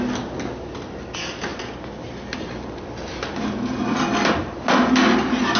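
Metal baking pan clanking against the rack and door of a small countertop oven as it is slid in. A light click comes early, and two sharp metallic clanks follow about four and a half seconds in.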